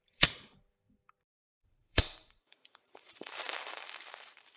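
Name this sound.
cracks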